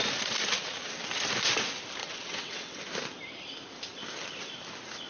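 Leafy branches rustling and twigs snapping as brush is laid over a bicycle. The sharpest snaps come twice about one and a half seconds in, then it settles to fainter rustling.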